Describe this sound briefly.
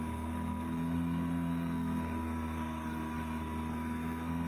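HobbyZone Super Cub RC plane's electric motor and propeller running in flight, heard from a camera mounted on the plane: a steady hum whose pitch steps down and back up several times as the throttle changes, with a thin steady high whine over it.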